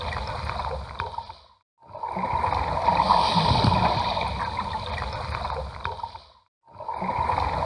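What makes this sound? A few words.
water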